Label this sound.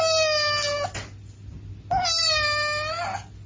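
cat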